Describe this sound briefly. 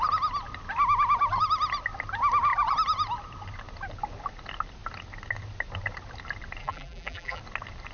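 Common loon calling a yodel.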